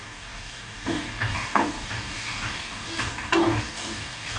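Wooden spoon stirring and scraping a stainless steel pot of onions sautéing in fat with tomato paste and spices, the mixture sizzling underneath. A handful of short scrapes from about half a second in.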